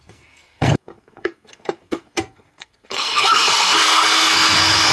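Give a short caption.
Cordless drill driving screws into a timber wall.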